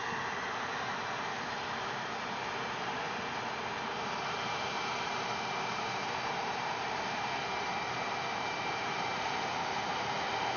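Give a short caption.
Claas Lexion combine harvester running under load as it cuts barley, its engine and threshing noise carrying a steady high whine and growing steadily louder as the machine comes closer.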